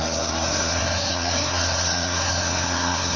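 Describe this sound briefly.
Victa backpack mist-blower sprayer's small two-stroke engine running steadily at low speed.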